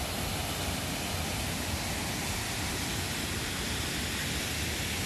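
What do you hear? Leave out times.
Triberg waterfalls rushing steadily, an even wash of falling water.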